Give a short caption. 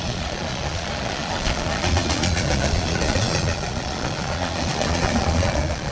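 Freight train of open gondola wagons rolling past on the near track, its wheels clattering over the rail joints in a steady, repeating clickety-clack.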